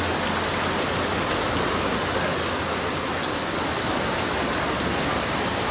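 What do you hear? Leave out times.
Heavy rain falling onto a flooded street: a loud, steady hiss of drops splashing into the standing water.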